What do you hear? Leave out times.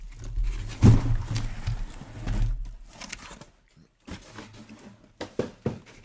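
Cardboard boxes of Upper Deck 2022-23 Series One hockey cards being lifted out of their shipping case and stacked on a table: scraping and shuffling of cardboard with knocks as boxes are set down.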